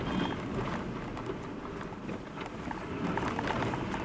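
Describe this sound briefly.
A vehicle's engine and road noise heard from inside the cabin while driving in city traffic.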